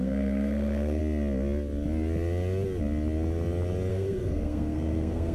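2015 Yamaha R3 321cc parallel-twin with an M4 full-system exhaust, accelerating hard. Its note rises steadily and drops sharply at three quick upshifts.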